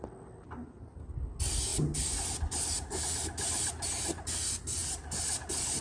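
Paint spray gun hissing as it sprays paint onto a wall. It starts about one and a half seconds in and is triggered in short bursts, about two a second.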